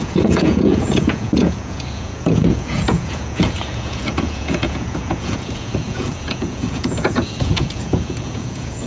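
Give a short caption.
Steel clamps being handled and fitted onto a glued timber beam: a sliding bar clamp and C-clamps giving irregular sharp metal clicks and knocks, with a short squeak now and then.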